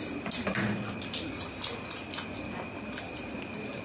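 Close-up eating sounds: fried puri being torn by hand and chewed, with a run of short wet mouth clicks and smacks, loudest in the first second. A faint steady high tone runs underneath.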